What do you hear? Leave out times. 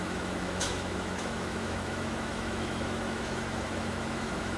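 Steady machinery hum of an injection-moulding shop, with occasional brief metallic clinks from the overhead chain hoist's chain and hook.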